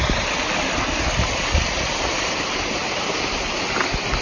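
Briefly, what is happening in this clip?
Steady rush of water from a stream running over rocks, with a few low thumps.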